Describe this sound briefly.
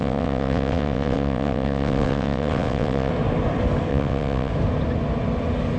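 John Deere 850K crawler dozer's diesel engine running steadily with a low rumble as it pushes sand, slowly growing fainter as the machine works away.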